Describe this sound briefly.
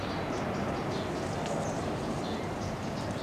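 Birds chirping in a few short high calls.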